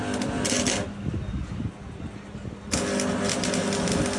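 Tractor engine running steadily. Its even hum fades into a rougher, lower sound about a second in and comes back about three seconds in.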